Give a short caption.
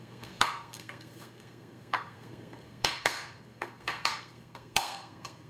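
Plastic snap clips on the Asus Eee Slate tablet's case clicking as the cover is pressed shut around its edges by hand. The sharp clicks are irregular, some single and some in quick runs of two to four.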